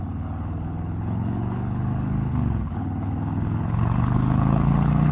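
Harley-Davidson Heritage Softail's Milwaukee-Eight 114 V-twin running through a fishtail exhaust while under way. The sound dips briefly about two and a half seconds in, then the revs rise and it grows louder.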